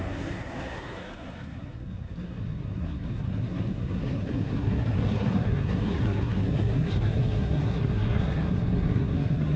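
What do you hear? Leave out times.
Boeing 737-800's CFM56-7B turbofan engines at takeoff power during the takeoff roll: a loud, low jet rumble.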